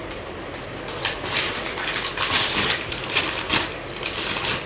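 Plastic and paper courier packaging crinkling and rustling as a parcel is handled and unwrapped, in irregular bursts that start about a second in.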